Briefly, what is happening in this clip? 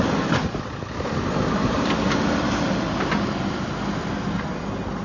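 JCB 3DX Super backhoe loader's diesel engine working under load as the machine pushes and levels soil with its front bucket.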